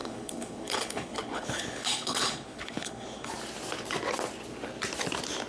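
A cardboard product box being handled and turned over on a stone countertop: scattered taps and knocks, the loudest about two seconds in.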